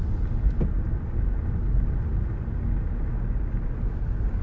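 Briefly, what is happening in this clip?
Car driving along a tarred road, heard from inside the cabin: a steady low rumble of engine and tyres.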